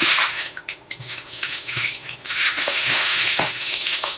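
Packaging being handled while a parcel is opened: a run of rustling, scraping and crinkling with small clicks and taps.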